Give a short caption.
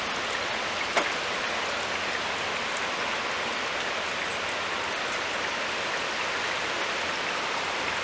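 Steady hiss of heavy rain mixed with the rush of a swollen river.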